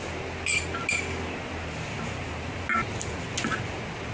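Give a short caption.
Metal tweezers clinking against a miniature stainless steel bowl and pot: about five light, sharp clinks.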